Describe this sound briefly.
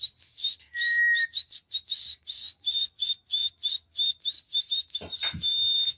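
Indian ringneck parakeet whistling.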